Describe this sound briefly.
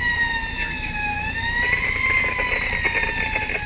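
Fire truck siren wailing, heard from inside the fire truck's cab over engine and road noise.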